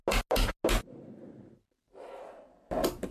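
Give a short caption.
Small magnetic balls clicking as they snap together.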